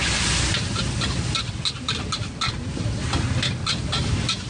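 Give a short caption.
Metal ladle clanking and scraping against a steel wok as noodles and vegetables are stir-fried, over a sizzle.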